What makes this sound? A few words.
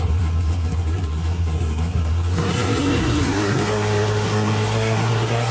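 race car engine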